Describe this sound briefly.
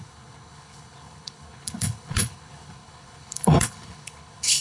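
Small plastic building bricks (LEGO-compatible) clicking and snapping together as they are fitted by hand: irregular sharp clicks, sometimes in quick clusters, with short pauses between.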